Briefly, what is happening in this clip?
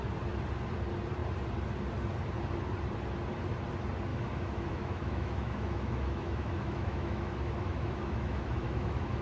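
BMW M340i's B58 turbocharged inline-six running steadily on a chassis dyno under a steady rush of air from the dyno's cooling fans.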